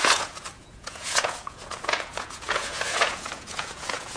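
Paper crinkling and rustling in irregular bursts as yellow wrapping is handled and unfolded.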